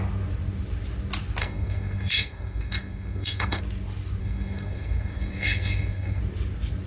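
Satin ribbon handled and folded into loops: soft rustles and small clicks, with one sharp snap a little over two seconds in. A steady low hum runs underneath.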